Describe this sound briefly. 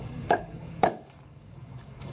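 Chickens clucking and calling.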